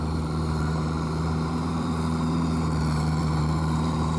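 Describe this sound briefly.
Kubota M6240SU tractor's diesel engine running steadily under load while pulling a rotary tiller through flooded paddy mud, growing louder as it draws near.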